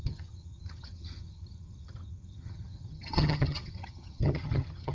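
Knocks and thumps on a bass boat's deck over a low steady rumble, with a cluster of clatter about three and a half seconds in and a sharp thump, the loudest sound, about a second later.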